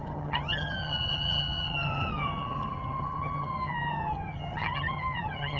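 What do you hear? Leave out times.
Coyote howls: a series of long, drawn-out calls, each sliding down in pitch, some ending in a short wavering rise.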